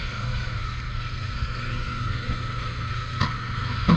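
Rear-loader garbage truck's diesel engine idling steadily with a steady high whine. Two sharp knocks near the end, the second the loudest, as a trash cart is handled at the back of the truck.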